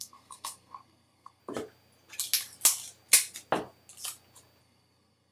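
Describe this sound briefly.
Hands handling a cut-down plastic cup with a balloon stretched over it.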